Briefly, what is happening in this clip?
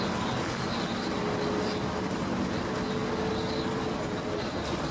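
Daimler Fleetline double-decker bus with a Leyland engine heard from the upper deck while cruising: the engine runs steadily under load over loud road and body noise, with light rattles from the windows and panels.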